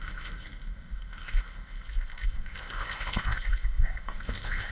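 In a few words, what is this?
diver bubbles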